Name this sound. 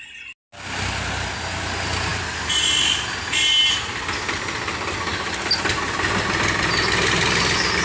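tractor engine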